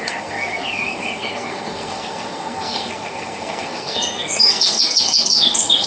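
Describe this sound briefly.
European robin singing.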